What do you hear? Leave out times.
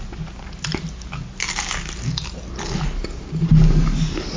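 Close-miked chewing and biting of pizza, with some crunching and small mouth noises, irregular throughout.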